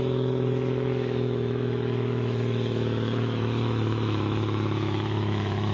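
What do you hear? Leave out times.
A John Deere tractor's diesel engine running flat out under the load of a pulling sled. Its note sags slowly lower as the pull goes on.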